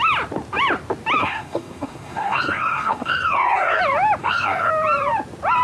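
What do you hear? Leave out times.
Cavalier King Charles spaniel puppies play-fighting, making a continuous stream of short high-pitched yips and squeals.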